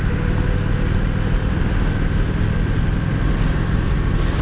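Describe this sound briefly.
Kawasaki Vulcan 900 V-twin motorcycle running at a steady cruising speed, its engine rumble mixed with wind rushing over the handlebar microphone.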